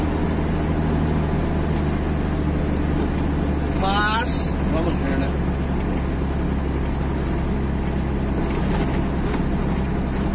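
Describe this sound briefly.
A motor vehicle's engine and tyre noise heard from inside the vehicle as it drives steadily along an asphalt road: an even, low drone.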